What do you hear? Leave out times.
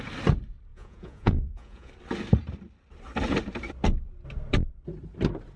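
Bin bags and other items being loaded into a hatchback's boot: many irregular thuds and knocks against the car's body.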